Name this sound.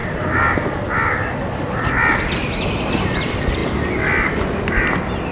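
crow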